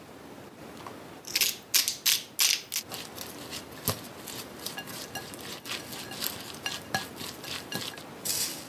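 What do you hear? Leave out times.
Wooden chopsticks tossing shredded cabbage and carrot in a glass bowl.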